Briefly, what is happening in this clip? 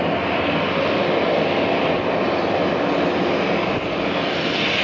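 Canadair amphibious water bombers' turboprop engines running under power as the planes skim low over the bay scooping water.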